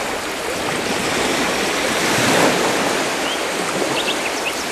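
Ocean surf washing up onto a sandy beach: a steady rush of breaking water that swells briefly about halfway through.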